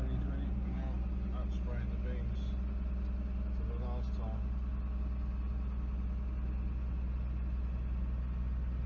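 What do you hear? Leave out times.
A crop sprayer's engine heard from inside its cab, a loud steady low drone as it drives across the field. Short snatches of a faint voice come and go over it.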